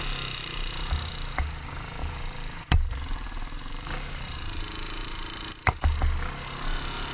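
Kawasaki KLR250's single-cylinder four-stroke engine pulling away and riding, with wind buffeting the microphone. Two sharp knocks, about two and a half seconds in and again about five and a half seconds in, are the loudest sounds.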